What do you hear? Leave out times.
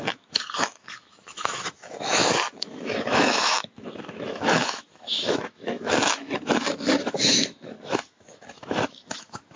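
Freezer frost being scooped from a plastic box and crunched between the teeth: clusters of crisp crunching and scraping that come and go in bursts.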